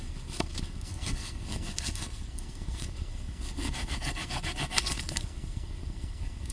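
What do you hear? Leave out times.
Hand saw cutting through a wooden branch in several bursts of quick back-and-forth strokes, with short pauses between them.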